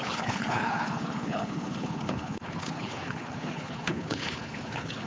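Small outboard motor on an inflatable dinghy running steadily at idle.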